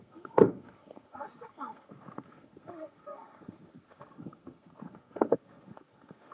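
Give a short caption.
Children's voices in short scattered bursts, with a few sharp knocks.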